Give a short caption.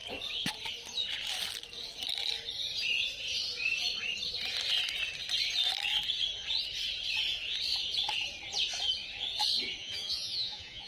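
Many small birds chirping in a continuous chorus.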